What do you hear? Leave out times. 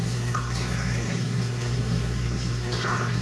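Reef aquarium equipment running: a steady low hum from the tank's filtration gear, with water trickling and a few faint drips.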